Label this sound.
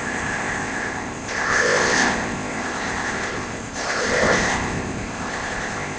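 rowing machine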